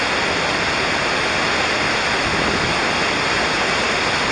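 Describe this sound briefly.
Waterfall rushing: a steady, unbroken wash of falling water, with no change through the whole stretch.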